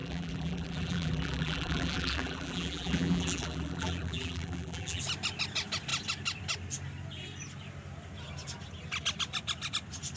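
Parakeet chicks giving two rapid runs of short harsh calls, about eight a second, over a low steady hum.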